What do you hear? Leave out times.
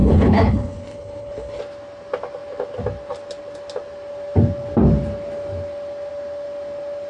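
Steel chassis repair section being knocked and slid into place in a car floor: irregular metal clunks and scrapes.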